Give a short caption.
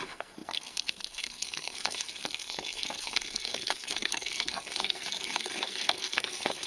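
Water poured in a steady splashing stream into a plastic bucket of soaking sphagnum moss.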